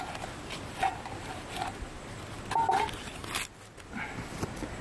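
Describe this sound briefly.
Metal clinks and knocks of a steel canteen cup being handled and set down on a folding steel stove, with light rustling in between.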